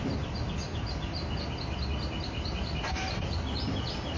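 Hand-pumped forge bellows blowing air into a coal fire, a steady low rumble, while a bird chirps a quick run of two-pitched chirps, about four a second, for most of it. Two brief knocks, one at the very start and one about three seconds in.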